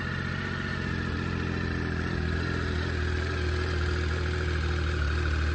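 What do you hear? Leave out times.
2007 Triumph Sprint ST 1050's inline-three engine through its standard triple-outlet under-seat exhaust.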